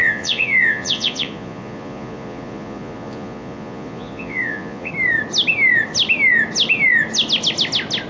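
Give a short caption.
Northern cardinal singing.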